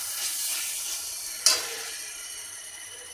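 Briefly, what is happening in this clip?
Minced mutton frying in hot oil with sautéed onions in an iron kadai.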